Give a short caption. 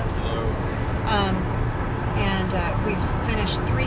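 Steady low road and engine rumble inside a moving car's cabin, with voices talking over it.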